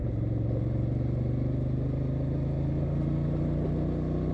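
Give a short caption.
A 2023 Honda Transalp XL750's 755 cc parallel-twin engine under way on the move. Its pitch climbs and falls with the throttle and breaks sharply several times at gear changes as the bike slows from fast riding.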